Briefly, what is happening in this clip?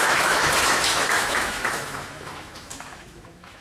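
Audience applauding.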